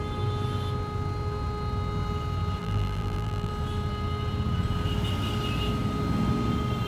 Rijeka, Croatia, Motors Noon - Motors Motors Noon Noon